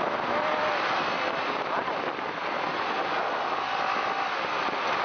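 Steady rush of wind and road noise on the microphone of a motorcycle riding through traffic.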